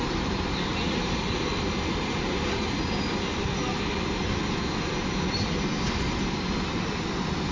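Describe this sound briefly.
Steady rushing hum of an E464 electric locomotive standing at the platform with its cooling fans running.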